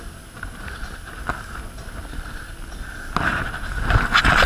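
Wind buffeting the microphone over the sea noise around a small boat, with a steady rumble. Louder gusts and knocks come in over the last second and a half.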